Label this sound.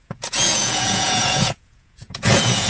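power tools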